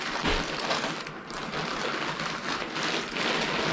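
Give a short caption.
Plastic bubble wrap crinkling and rustling as it is pulled and unfolded by hand from around a model horse.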